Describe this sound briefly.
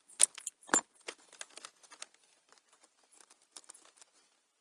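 Scattered small clicks, taps and light rattles of hands working a stripped wire and a blade fuse into a spare slot of a Jeep Cherokee's under-dash fuse panel.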